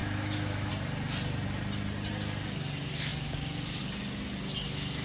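An engine running steadily, a low hum that shifts slightly in pitch about halfway through, with short high hissing sounds every second or so.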